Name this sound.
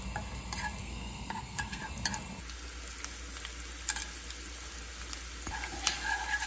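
frying pan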